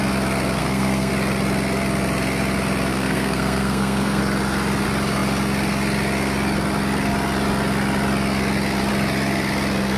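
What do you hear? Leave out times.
John Deere 5210 tractor's three-cylinder diesel engine running at a steady pitch under heavy load, pulling a disc harrow.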